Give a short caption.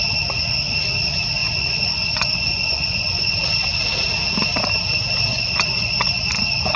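Insects calling in a steady, unbroken high-pitched drone, with a few faint clicks and rustles.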